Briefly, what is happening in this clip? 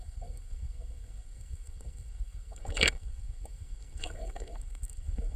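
Muffled underwater sound from a submerged camera.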